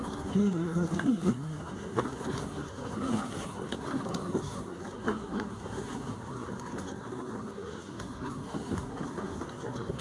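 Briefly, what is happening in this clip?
Electric mobility scooter driving fast over paving: a steady running noise with a faint steady hum and its body and fittings rattling.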